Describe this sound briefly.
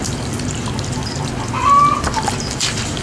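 Fish being scaled on a wooden board, heard as faint scrapes and a few light clicks.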